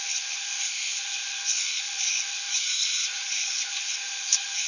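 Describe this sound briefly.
Ryobi bench grinder with a belt-sanding arm running, a plum-wood hatchet handle held against the belt.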